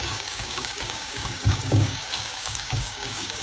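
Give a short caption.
Onions and ground soaked toor dal sizzling gently in oil in a non-stick frying pan over low heat, with a spatula scraping and knocking against the pan as it is stirred.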